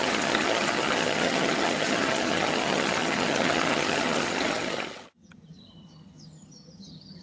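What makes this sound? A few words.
water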